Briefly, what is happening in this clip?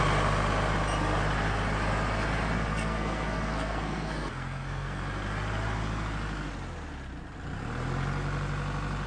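Kubota L-series compact tractor's diesel engine running while the tractor is driven.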